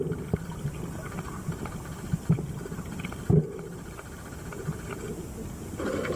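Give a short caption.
Underwater sound picked up by a camera below the surface.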